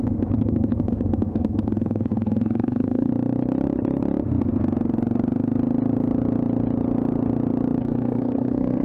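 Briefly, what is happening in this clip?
Single-cylinder four-stroke engine of a 2019 M2R RF140 pit bike running under way at a fairly steady pitch, with many small knocks and rattles.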